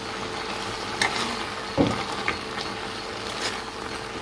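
Mutton and spice powders frying with a soft sizzle in a pressure cooker while a steel ladle stirs them, knocking and scraping against the pot a few times.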